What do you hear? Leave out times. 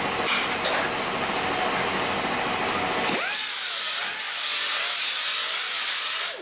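Air-powered disc grinder with a coarse 24-grit pad grinding along the steel edge of a door skin to cut through the folded hem.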